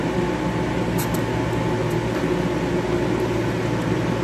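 Steady mechanical hum with hiss, like a room fan or air-conditioning unit, with a couple of faint ticks about a second in.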